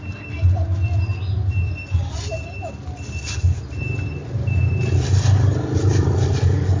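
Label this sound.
motorbike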